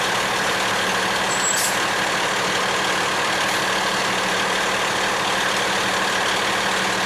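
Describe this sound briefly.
Fire truck engine running steadily while the truck rolls slowly, heard from inside the cab.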